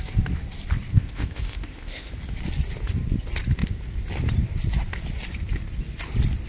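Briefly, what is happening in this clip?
Footsteps of a person walking on soft, rain-soaked field soil.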